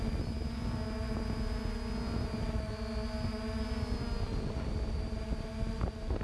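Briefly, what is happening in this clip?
3DR Iris+ quadcopter's electric motors and propellers whining steadily in flight, heard through the drone's onboard camera, with wind rushing over the microphone.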